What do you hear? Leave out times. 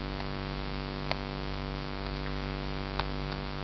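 Steady electrical hum made of many steady tones.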